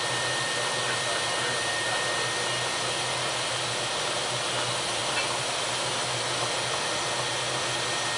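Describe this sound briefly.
Steady machinery and ventilation noise inside the engineering space of a Knox-class frigate's steam propulsion plant: an even, unbroken rush with a low hum and a thin, steady high whine.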